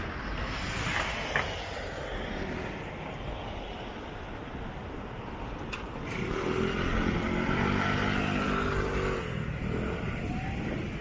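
Street traffic noise, with a motor scooter passing close by from about six seconds in: its engine tone grows louder for a couple of seconds, then fades.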